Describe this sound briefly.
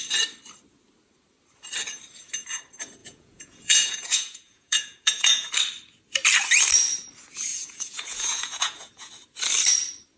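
Metal solvent-trap tubes handled, clinking and scraping against each other.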